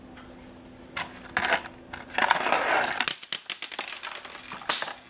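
Hard gobstopper candies rattling and clicking against each other as they are handled in a plastic zip-top bag. The clicks start about half a second in, crowd together in a flurry midway, and end with a single sharp click about four and a half seconds in.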